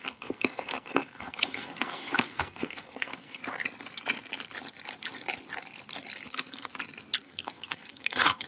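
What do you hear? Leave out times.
Close-miked chewing of a chewy rice-paper wrap filled with spicy Buldak fire noodles and cheddar cheese.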